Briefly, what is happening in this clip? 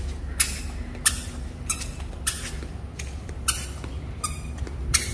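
A toddler's footsteps on a tiled floor.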